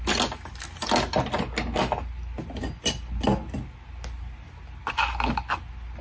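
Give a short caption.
Hands rummaging among small makeup items on a desk: irregular clicks, taps and rattles of small objects knocking together.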